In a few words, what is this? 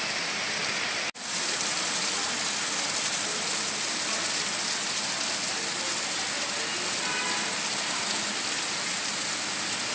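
rain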